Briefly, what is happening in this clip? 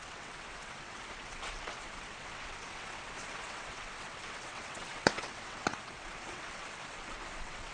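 Steady rain falling on an umbrella overhead, with scattered sharp drop hits.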